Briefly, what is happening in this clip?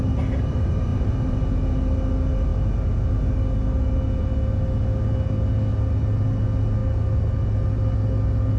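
Steady cabin noise of a Bombardier CRJ-1000 regional jet in flight: a constant low roar from its rear-mounted turbofan engines and the airflow, with several steady whining tones over it.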